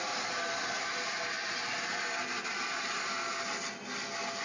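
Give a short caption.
The 13.5 kW air-cooled spindle of a CNC router running at speed: a steady high whine over loud rushing air.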